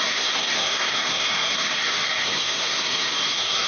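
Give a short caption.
Belt-driven sawmill machinery running steadily, a loud even hiss with a steady high whine.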